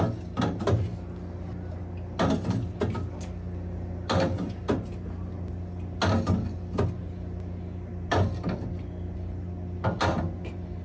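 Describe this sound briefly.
Aluminium drink cans and a glass bottle set down one at a time on a glass refrigerator shelf.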